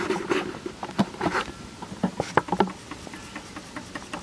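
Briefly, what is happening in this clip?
Kenneth Wells miniature live-steam traction engine running.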